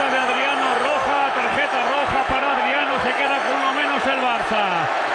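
Loud, steady stadium crowd noise from thousands of football fans reacting to a foul on a player.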